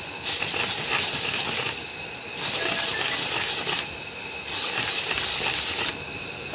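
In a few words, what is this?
servo motor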